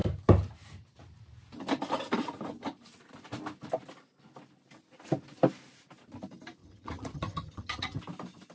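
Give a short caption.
Scattered light taps, clicks and knocks of objects being handled and set down.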